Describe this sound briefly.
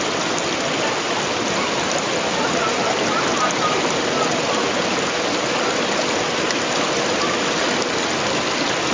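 Steady rushing of running water.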